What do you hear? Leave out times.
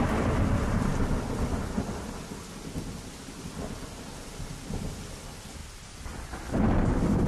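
Thunderstorm: thunder rumbling low and almost without a break over steady rain.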